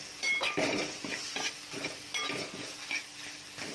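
Metal spoon scraping and clinking against a metal kadai as mashed boiled potato is stirred into frying onion masala, several strokes with the loudest about half a second to a second in, over a steady sizzle of the hot oil.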